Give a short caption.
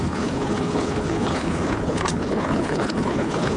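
A vehicle engine running steadily close by.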